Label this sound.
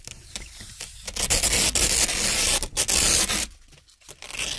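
velcro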